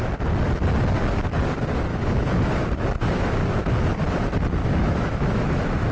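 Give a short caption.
Loud, steady wind buffeting on the microphone of a camera riding on a Suzuki scooter at highway speed, about 85 km/h, with road and motor noise blended in underneath.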